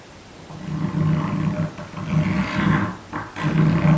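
Chalk scraping across a blackboard in several drawing strokes, starting about a second in and coming in three or four rough bursts.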